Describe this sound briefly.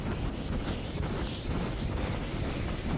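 Chalk writing on a chalkboard.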